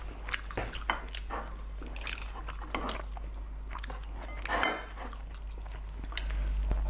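Close-miked eating sounds: scattered soft, wet clicks and smacks from chewing and from handling a sticky braised pork hock, over a low steady hum that gets louder about two-thirds of the way through.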